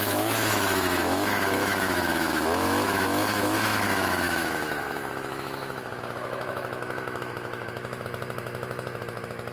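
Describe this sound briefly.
Blue Max 42.7cc two-stroke string trimmer engine running, revved up and down repeatedly with the throttle.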